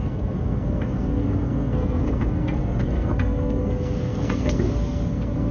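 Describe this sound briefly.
CAT 308 excavator working, its diesel engine running steadily under load with a steady hydraulic whine, and a few sharp knocks scattered through.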